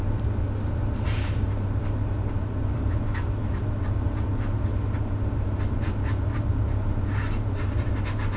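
A flat watercolor brush scrubbing and dabbing on paper in short scratchy strokes, coming thick and fast near the end, over a steady low hum.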